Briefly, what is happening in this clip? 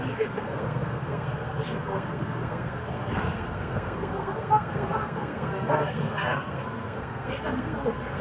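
Interior running noise of a Solaris Urbino 8.9 city bus on the move.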